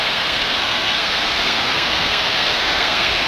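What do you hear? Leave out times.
Ramona Falls, a waterfall, rushing steadily.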